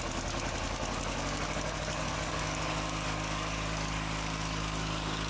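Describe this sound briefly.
Craftsman riding mower's 19.5 HP Briggs & Stratton engine running on choke just after a cold start.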